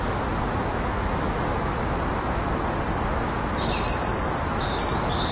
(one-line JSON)
{"title": "Campolide, Portugal - Pedreira da Serafina", "date": "2014-11-05 17:31:00", "description": "Recorded at an old quarry. Serafina.Lisbon.", "latitude": "38.73", "longitude": "-9.18", "altitude": "125", "timezone": "Europe/Lisbon"}